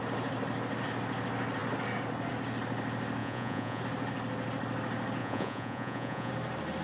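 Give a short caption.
KiHa 40 diesel railcar's original DMF15HSA six-cylinder diesel engine running under the floor, heard from inside the passenger cabin.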